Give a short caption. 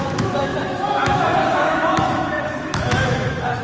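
A basketball bouncing and dribbling on a gym floor among indistinct shouts and chatter from players, in a reverberant gymnasium.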